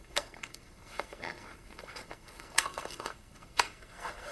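Clear plastic blister pack on a cardboard backing card being handled and pried open: light crinkling of the stiff plastic with scattered clicks, two sharper ones about three seconds in and a second later.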